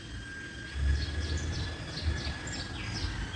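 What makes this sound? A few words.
birds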